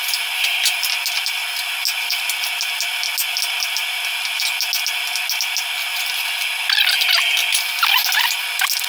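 Chef's knife slicing carrots on a wooden cutting board, sped up in fast-forward: a quick, irregular run of sharp ticks from the blade striking the board over a thin hiss, with no low end.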